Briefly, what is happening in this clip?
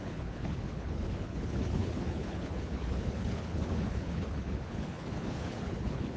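Steady wind noise buffeting the microphone, heaviest in the low end, with no distinct machine or splash sounds standing out.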